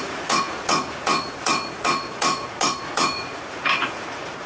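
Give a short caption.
Hand hammer striking a slit punch driven into a red-hot railroad spike on the anvil.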